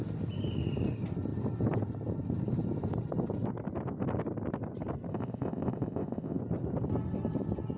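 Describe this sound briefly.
Motorcycle engine running while riding, with wind rushing over the microphone.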